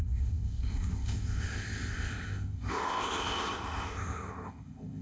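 A man's long, heavy breath close to a phone's microphone, starting about three seconds in and lasting under two seconds. A steady low hum runs underneath and drops away soon after the breath.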